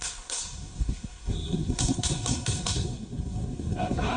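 Paintball markers firing: a few single sharp shots, then a quick string of about six shots about two seconds in, over a low rumble on the microphone.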